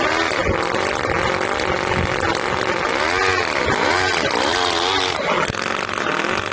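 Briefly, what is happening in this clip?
Miniature internal-combustion engine of an RC crawler car running and revving up and down over and over.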